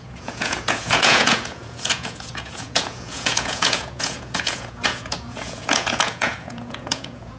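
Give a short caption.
A cat biting and pawing at a plastic treat pouch.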